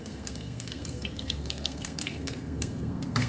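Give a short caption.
Urad dal and tempering spices crackling and popping in hot oil in a kadai.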